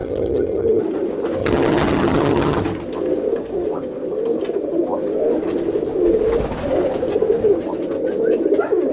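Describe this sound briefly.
Domestic roller pigeons cooing continuously in an overlapping, warbling chorus, with a few short rushes of noise.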